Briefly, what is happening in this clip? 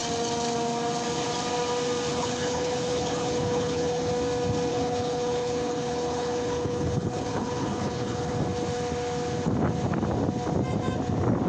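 Self-propelled forage harvester chopping maize, running at steady speed with a high, even whine over a rumble of engine and machinery.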